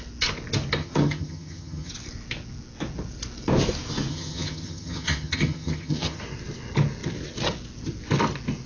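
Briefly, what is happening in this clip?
Small metallic clicks, knocks and scrapes of an Allen key working in the stems of a ductless mini-split's service valves as they are turned open.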